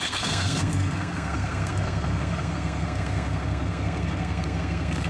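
A 2007 Dodge Ram 2500's Cummins turbo-diesel inline-six is cranked and fires right up, loudest about half a second in, then settles into a steady, pretty loud idle through an aftermarket exhaust, heard from inside the cab.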